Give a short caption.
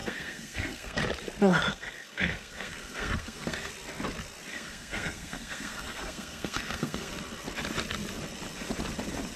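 Mountain bike descending a rough dirt singletrack: tyres rolling over dirt and rocks, with frequent knocks and rattles from the bike over bumps.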